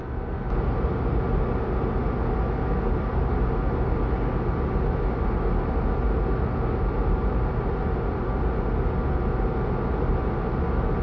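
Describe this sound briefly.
Steady mechanical drone.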